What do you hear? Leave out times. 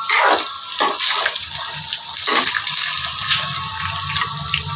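Chicken pakoda pieces deep-frying in oil in an aluminium kadai, sizzling and crackling, with a slotted spoon scraping and knocking against the pan as the pieces are turned.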